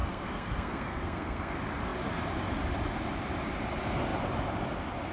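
Wind buffeting the microphone over a steady rush of surf breaking on the beach below, swelling a little midway.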